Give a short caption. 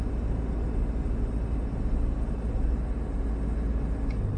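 Low, steady in-cabin rumble of a Chevrolet pickup's 2.8-litre Duramax four-cylinder turbodiesel and its tyres while driving, heard from down in the footwell.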